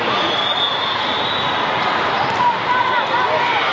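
Hall din at a volleyball tournament: many voices talking and calling over each other, with balls thudding on the courts and a sharper knock about two and a half seconds in.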